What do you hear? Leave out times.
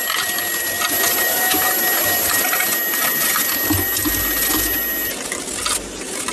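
Paintbrush scrubbing wood stain into rough-sawn pine boards.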